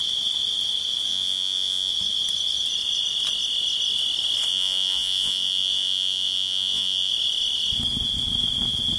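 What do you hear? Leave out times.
Crickets chirping in a steady, continuous high trill.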